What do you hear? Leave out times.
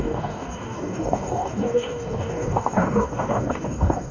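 A steady, high-pitched insect chorus, finely pulsing.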